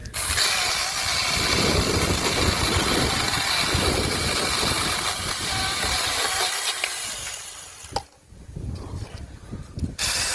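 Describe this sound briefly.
Saker mini 20-volt battery electric chainsaw with a 4-inch bar running and cutting through seasoned walnut branches.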